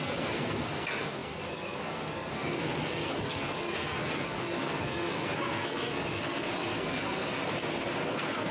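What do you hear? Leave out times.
Veneer peeling machinery running: a steady, loud mechanical clatter and rumble from the rotary peeling lathe and veneer clipper line.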